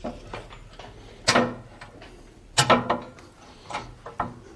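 Scattered metal clunks and knocks from a Caterpillar D4 steering clutch assembly and its brake band being shifted by hand while the assembly hangs in lifting straps. About five separate knocks, the loudest two coming about one and a half and two and a half seconds in.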